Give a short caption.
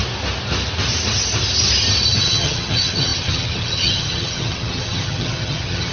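Loaded tank cars of a freight train rolling past: a steady low rumble with rapid wheel clicks over the rail joints.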